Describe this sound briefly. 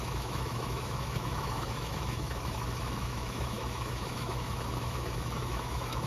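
Steady low mechanical hum from a koi pond's pump under an even wash of water noise, as the koi churn the surface while feeding.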